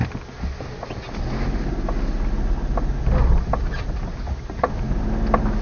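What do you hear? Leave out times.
A car driving slowly over a rough, broken road.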